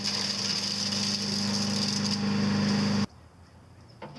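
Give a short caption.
Harbor Freight Predator 212cc chipper shredder running steadily while a can of material is tipped into its hopper: the single-cylinder engine hums evenly under a high hiss.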